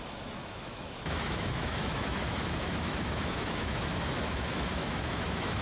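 Muddy floodwater in a channel, rushing steadily. About a second in it jumps abruptly to a louder, deeper rush of a brown flood torrent pouring through a walled channel under a bridge.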